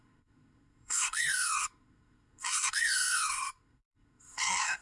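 Rubber squeaky dog toy being squeezed: three separate high, bright squeaks, each jumping up in pitch and then sliding down.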